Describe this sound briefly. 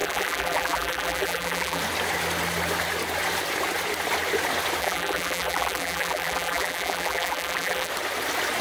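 Fast-flowing forest stream rushing steadily.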